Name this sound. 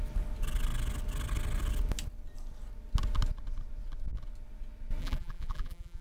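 pencil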